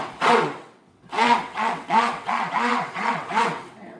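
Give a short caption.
Hand-held stick blender pulsed in quick short bursts, about eight of them, in a cup of cold process soap batter, its motor pitch rising and falling with each pulse as it mixes colourant into the batter.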